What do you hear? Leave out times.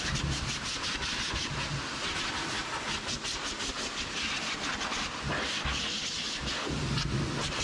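High-velocity dog grooming dryer blowing air through its hose, a steady loud rushing hiss that swells briefly now and then as the nozzle is moved through the dog's wet coat.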